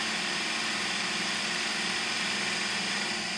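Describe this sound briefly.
Ninja Creami ice cream maker's motor running steadily with a high whine as its paddle spins through a frozen pint of pineapple.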